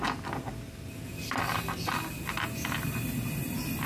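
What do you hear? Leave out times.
Irregular light metallic clicks and knocks of parts being handled at a scooter's rear wheel hub and drum brake.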